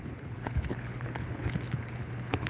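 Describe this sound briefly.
Heavy rain in strong wind: a steady hiss of rain on pavement and surfaces.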